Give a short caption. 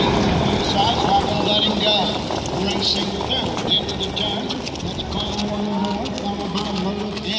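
A field of harness-racing horses and their sulkies passes close by on the dirt track.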